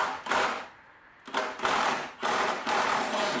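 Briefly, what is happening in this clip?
Cordless drill running in several short bursts, backing out the fasteners that hold the golf cart body on.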